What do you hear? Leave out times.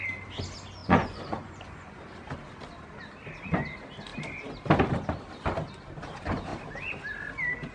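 Two goat kids sparring on a wooden bench: sharp knocks and clatter at irregular intervals, a few of them loud. Small birds chirp in the background.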